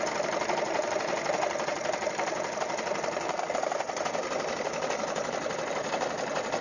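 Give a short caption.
Homemade wood-fired hot-air Stirling engine running unloaded, giving a steady, rapid mechanical clatter from its pistons and crank.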